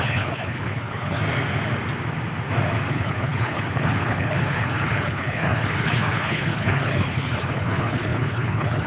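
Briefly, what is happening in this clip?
Steady low diesel rumble of a railway locomotive at a station.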